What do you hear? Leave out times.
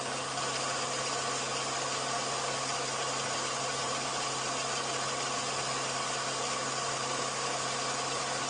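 Combine harvester engine and machinery running steadily at constant speed, with a wide mechanical hiss over the engine tone.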